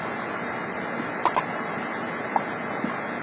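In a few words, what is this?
computer mouse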